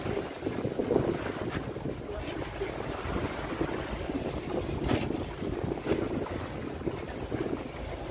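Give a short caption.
Wind buffeting the microphone over open sea water sloshing around a bamboo outrigger boat.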